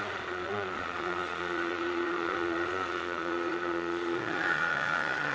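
Outboard jet motor pushing an inflatable boat up a whitewater rapid: a steady engine note over the rush of white water. The engine note steps down to a lower pitch about three-quarters of the way through.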